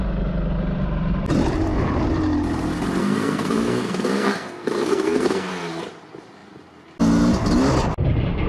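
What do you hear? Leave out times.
1990 Kawasaki KX500 single-cylinder two-stroke dirt bike, fitted with an FMF Gnarly expansion chamber and Pro Circuit R-304 silencer, idling with a steady pulsing beat.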